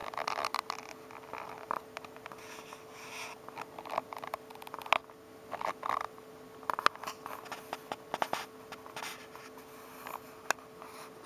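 Irregular clicks, taps and scratchy rustles, coming and going unevenly, over a faint steady tone.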